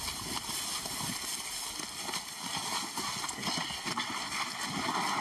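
Shuffling footsteps and rustling through dry grass, with scattered knocks and scuffs, as several people carry a heavy load together.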